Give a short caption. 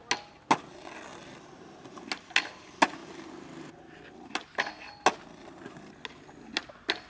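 Skateboards on concrete: wheels rolling steadily, with many sharp clacks from tails popping and boards landing and slapping the ground.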